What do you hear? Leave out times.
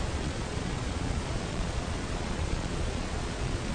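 Loud, steady static hiss, spread evenly from low to high pitch, unchanging throughout.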